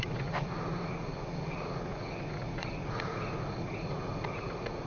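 Crickets chirping faintly over a steady low hum, with a few small clicks.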